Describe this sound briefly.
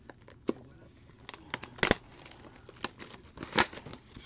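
Clear plastic shrink-wrap being torn and crinkled off cardboard trading-card hobby boxes, and a box's cardboard flap pried open: an irregular string of sharp rips, crackles and taps.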